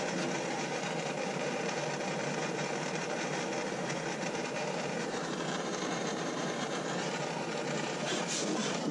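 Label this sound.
gas torch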